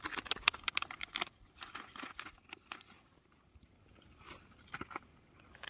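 Crinkling and rustling of a foil-lined freeze-dried meal pouch being opened and handled, a dense run of crackles for about two seconds, then quieter with scattered light crackles.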